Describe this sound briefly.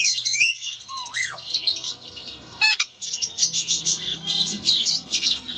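Caged Alexandrine parakeets and other birds squawking and chirping without a break, many calls overlapping.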